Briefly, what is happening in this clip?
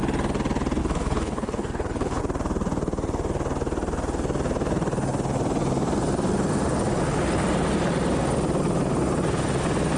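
Single-rotor helicopter running on the ground with its main rotor turning.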